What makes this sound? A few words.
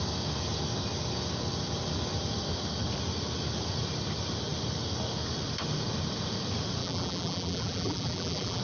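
background rumble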